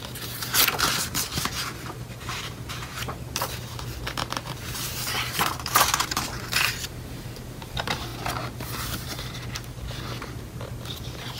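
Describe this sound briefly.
Pages of a large scrapbook being turned by hand.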